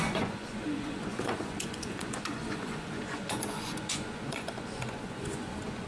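Small tools being handled on a repair bench: a short clatter about a quarter of half a second in, then scattered single sharp clicks.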